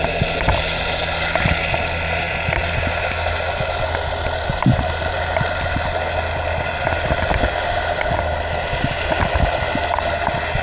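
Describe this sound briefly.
Underwater sound picked up by a speargun-mounted camera on a freedive: water gurgling and swishing against the housing, with scattered sharp clicks and knocks.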